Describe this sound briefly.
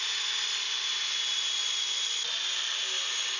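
Electric drill spinning a wire cup brush against a cast iron griddle, scouring off light surface rust. The motor runs at a steady whine over the scratch of the wire bristles on the iron.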